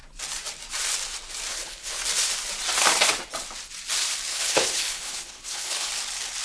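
Tissue paper rustling and crinkling as it is pulled out of a gift bag, loudest about two and a half seconds in, with a sharp crackle about four and a half seconds in.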